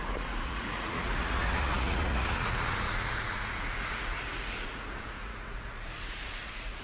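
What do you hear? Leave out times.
Outdoor background noise that swells and fades in waves.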